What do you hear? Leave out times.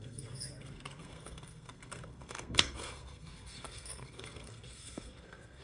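Scissors cutting through chart paper: light snips and paper rustling.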